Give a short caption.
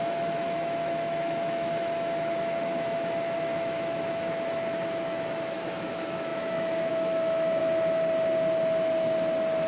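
Boeing 777-200ER cabin noise in flight, heard from inside the cabin: a steady rush of engine and air noise with a clear, steady whine from the engines running through it.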